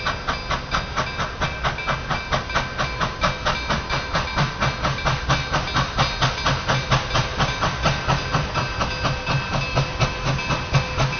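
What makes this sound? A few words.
steam locomotive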